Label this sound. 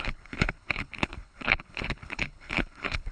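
footsteps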